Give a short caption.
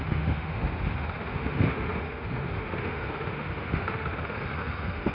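Helicopter flying low and climbing away, its rotor and engine noise loud and steady throughout.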